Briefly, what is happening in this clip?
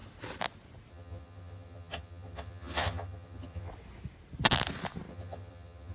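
Shredded paper bedding rustling and crinkling around a Syrian hamster in four or five short bursts.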